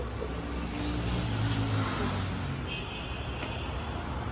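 Car engine and road noise: a steady low rumble, with a louder engine note that rises and falls about one to two seconds in.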